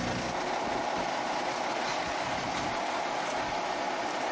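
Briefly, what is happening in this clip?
Diesel engine of a DAF 2800 heavy-haulage truck running.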